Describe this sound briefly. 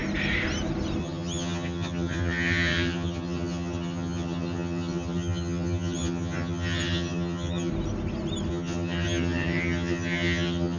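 Newly hatched quail chicks peeping: many short, high chirps overlapping throughout, over the steady hum of the hatching machine.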